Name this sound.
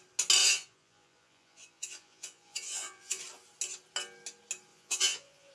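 spatula stirring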